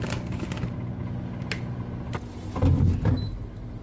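Plastic air fryer basket being slid back into the air fryer, ending in two loud clunks about three seconds in, after a few light clicks. A steady low hum runs underneath.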